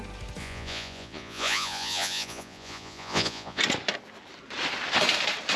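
Camping gear being handled: a brief wavering squeal about one and a half seconds in, a few sharp knocks near the middle, then a stretch of rustling and scraping like a zipper or fabric being pulled.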